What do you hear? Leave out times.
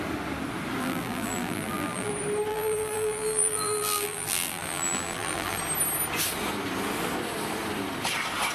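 Heil 7000 automated side-loader garbage truck: diesel engine running and revving up and down as the truck drives and works its lifting arm, with several short hisses of its air brakes.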